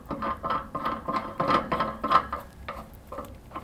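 Metal safety cap being screwed by hand onto its threaded stem on a hydrogen welding machine: a quick run of short scrapes and clicks from the threads, several with a faint metallic ring.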